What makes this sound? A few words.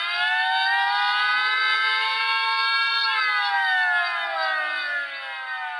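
siren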